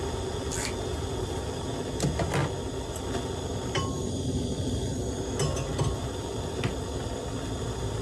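A few light clinks and knocks of small items and cookware being handled on a camp table, scattered every second or so, over a steady low background rumble.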